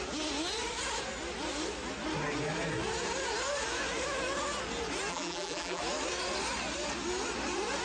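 Several 1/8-scale off-road RC buggies racing, their small engines revving up and down in overlapping, rising and falling whines.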